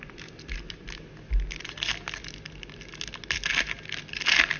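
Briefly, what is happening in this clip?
A sealed trading-card pack's foil wrapper being torn open and crinkled.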